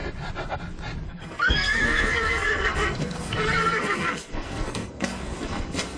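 Horse whinnying: a long quavering neigh that starts about one and a half seconds in with a sharp rise in pitch, followed by a shorter second neigh, with scattered hoof knocks around it.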